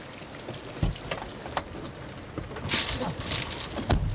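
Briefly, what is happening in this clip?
Steady heavy rain falling.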